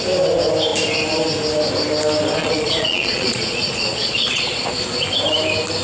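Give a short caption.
An insect trilling in a steady, high, rapidly pulsing tone, with short bird chirps now and then.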